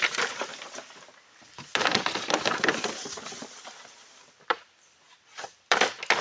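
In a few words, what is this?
dry bamboo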